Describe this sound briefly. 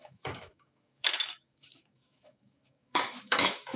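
Plastic French curve ruler clattering on the paper-covered table as it is picked up, turned and set down to draw a neckline: a handful of light knocks and clinks.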